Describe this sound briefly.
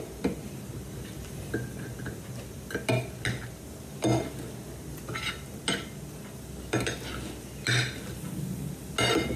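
Two metal spoons clinking and scraping against a ceramic plate as ice cream is chopped and folded, in irregular sharp clinks, some much louder than others.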